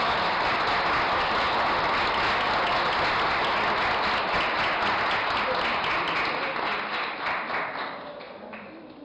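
A group of people applauding with steady hand-clapping that fades away about eight or eight and a half seconds in.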